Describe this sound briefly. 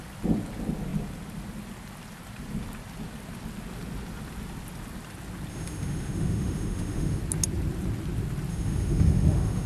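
Rainstorm soundtrack.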